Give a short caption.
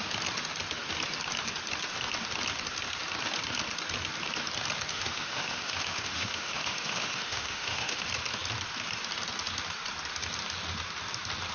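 HO-scale model trains (freight tank cars, an E5 Shinkansen model and container wagons) rolling across a truss bridge on Kato Unitrack.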